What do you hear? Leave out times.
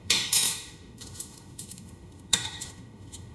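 A kitchen utensil clinking and knocking against a cooking pot as pieces of chorizo and meat are lifted out of the stew.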